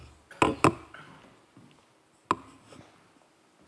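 Knocks and bumps of handling at a wooden lectern fitted with a microphone: two close knocks just over half a second in, a single sharp knock at about two and a half seconds, and faint rustling in between.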